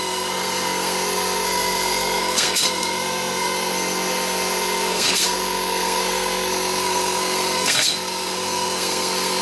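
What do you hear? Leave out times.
Small direct-drive air compressor with a 24-litre tank running with a steady motor hum as it refills after its pressure dropped.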